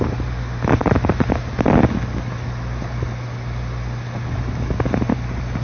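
A steady low hum, with a cluster of short scratchy rustles about half a second in and a few fainter ones near the end.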